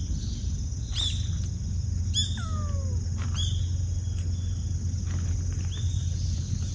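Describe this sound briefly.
Outdoor ambience of short, high bird chirps repeating, over a steady high-pitched insect drone and a low rumble.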